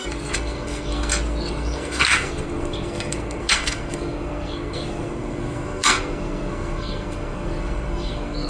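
Three sharp metallic clicks, about 2, 3.5 and 5.8 seconds in, as brass reed organ reeds are worked loose from the reed cell block and handled, over a faint steady hum.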